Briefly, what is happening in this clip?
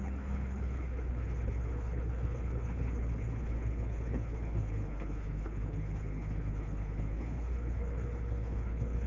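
Caterpillar 950G wheel loader's diesel engine running, rising to higher revs in three long spells, dipping briefly between them.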